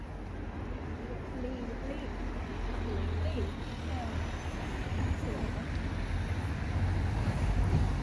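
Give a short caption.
Street traffic noise: a road vehicle approaching and passing along the street.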